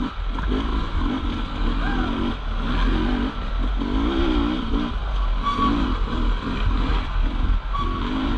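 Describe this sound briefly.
Off-road 250 cc class motorcycle engine being ridden hard.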